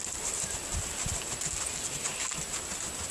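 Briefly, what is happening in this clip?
Hoofbeats of a gaited horse moving over field ground, a loose run of sharp clicks that slowly fades as the horse goes farther off.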